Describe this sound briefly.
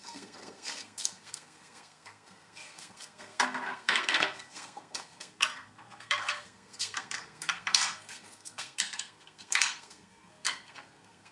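Steel buggy seat irons and wooden seat parts being handled and set in place.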